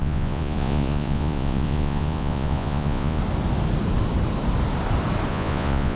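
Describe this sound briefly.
Ocean surf breaking and washing in around the feet, a steady rush that swells with each incoming wave, with heavy wind rumble on the microphone.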